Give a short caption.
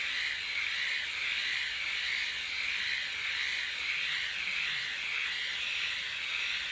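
Flawless Legs battery-powered electric leg shaver running with a steady high-pitched whir.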